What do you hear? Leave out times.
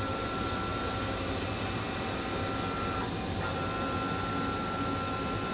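Agie Agietron Advance 3 CNC EDM running under power with a steady hum and hiss. Over this, a higher whine starts and stops several times as the DC servomotors move the ram head over the tool-changer rack, with a few light clicks in between.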